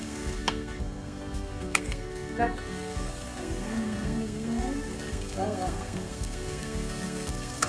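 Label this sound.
frying onions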